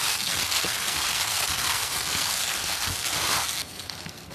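Gloved hands mixing sliced beef kidney with sauces in a stainless steel bowl: a wet, crackling squelch of the meat with the crinkle of plastic gloves. It drops off sharply a little under four seconds in.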